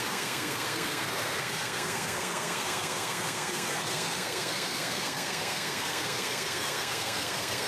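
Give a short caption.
Water flowing and splashing through a concrete storm-drain tunnel: a steady rushing hiss.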